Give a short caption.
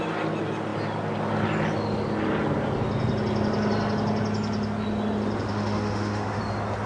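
Propeller airplane passing overhead.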